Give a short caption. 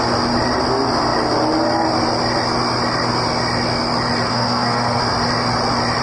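Night insects, crickets, singing steadily in one continuous high trill, with a fainter regular chirp beneath it and a steady low hum.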